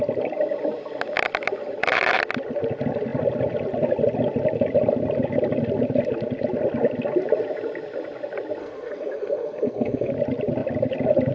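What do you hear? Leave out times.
Scuba diver breathing through a regulator underwater.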